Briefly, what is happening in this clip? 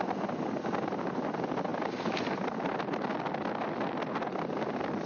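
Wind noise on the microphone over a car driving slowly on a snow-covered road, steady throughout.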